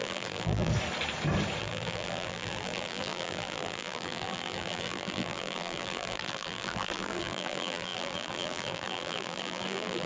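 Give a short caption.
Steady rush of water pouring into a pond.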